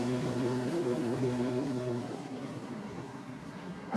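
Exhaust note of a 2012 Honda Civic LX coupe's 1.8-litre four-cylinder running through a 2009 Civic Si exhaust, fitted without modification. The note is steady, then grows quieter a little over two seconds in, with a brief thump about four seconds in.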